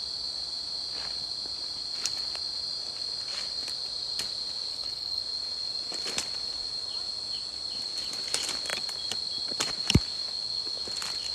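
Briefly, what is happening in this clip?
Footsteps crunching irregularly through dry leaf litter, over a steady high-pitched drone of insects.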